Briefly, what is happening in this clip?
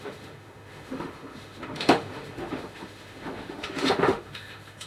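Cloth rubbing over a metal motorcycle exhaust silencer on a wooden workbench, in irregular bursts, with the pipe clinking and knocking as it is handled and moved.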